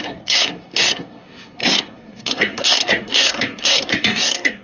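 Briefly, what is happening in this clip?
Hand ratchet wrench clicking as it tightens the bolts on new sway-bar end links.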